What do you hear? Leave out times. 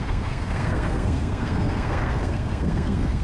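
Wind buffeting the microphone over the steady rumble of a downhill mountain bike riding a wet, muddy trail.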